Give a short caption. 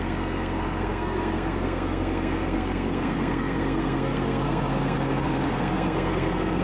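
Backhoe loader's diesel engine idling steadily.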